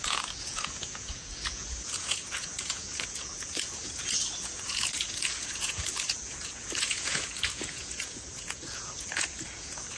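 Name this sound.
crunching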